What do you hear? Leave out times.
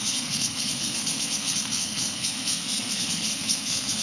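A steady chorus of insects chirping in a fast, even, shrill trill.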